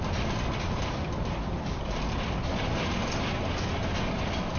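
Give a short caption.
Tram running along the track: a steady rumble with frequent short clicks and knocks of the wheels on the rails.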